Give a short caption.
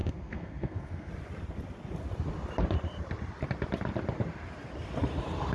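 Fireworks exploding.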